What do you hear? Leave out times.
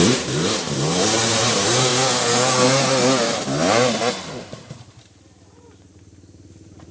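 Off-road engine revving hard on a steep dirt hill climb, its pitch rising and falling in repeated surges.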